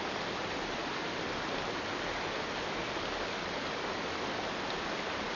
埔里鎮桃米溪, Puli Township - Stream sound
Stream sound, Bird sounds
Zoom H2n MS+XY
26 March, 07:13